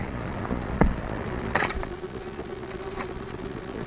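A steady buzzing hum, with a sharp click about a second in and a short scratchy burst just before the two-second mark.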